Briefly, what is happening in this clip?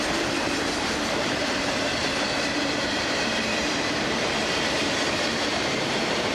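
Long freight train of autorack cars rolling past close by, its steel wheels running evenly on the rails.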